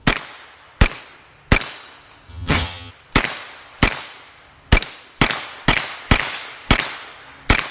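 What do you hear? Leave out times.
A Freedom Ordnance FX-9 9mm carbine fired semi-automatically: a string of about thirty sharp shots, each ringing out briefly, emptying a 30-round magazine.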